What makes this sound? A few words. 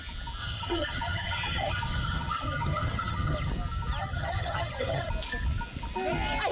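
goat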